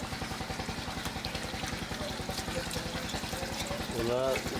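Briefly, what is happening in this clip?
A long metal spoon scraping and knocking against an aluminium pot as a thick curry is stirred, with the food sizzling steadily underneath.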